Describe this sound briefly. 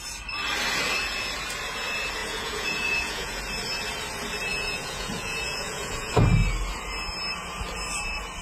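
Electric motors of a radio-controlled tractor-trailer tipper truck whining as it drives and its tipping bed lowers and lifts, the pitch wavering and gliding.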